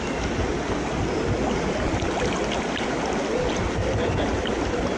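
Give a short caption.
Shallow river water flowing and rippling steadily, with a few faint knocks and clicks scattered through it.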